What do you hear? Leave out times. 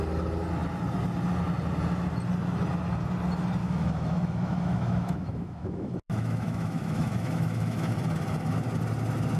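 Diesel farm machinery running steadily under load.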